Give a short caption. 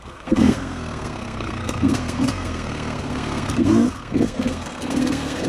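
Yamaha YZ250X 250 cc two-stroke engine lugging at low revs.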